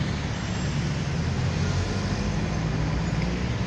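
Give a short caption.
Steady low rumble of street traffic with a constant hiss of city ambience.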